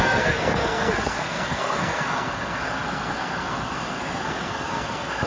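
Charter coach bus running at idle with a steady engine and air noise, with people's voices in the first second or so.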